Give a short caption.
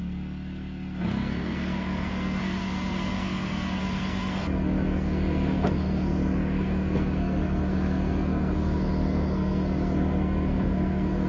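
A small gasoline engine on a portable generator starts up, its note rising.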